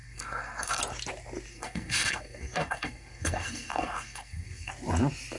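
Close-miked chewing of a mouthful of buffalo chicken stromboli, with wet mouth clicks and smacks scattered irregularly throughout and one sharp click about halfway through.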